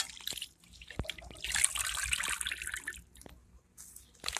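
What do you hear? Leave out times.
Water splashing and dripping in a metal pan as chicken offal is rinsed by hand, in irregular bursts.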